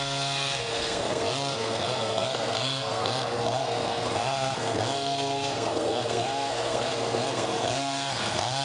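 Small two-stroke gas engine of a large-scale RC truck, revved up and down over and over as the truck drives. A steady engine note holds underneath throughout.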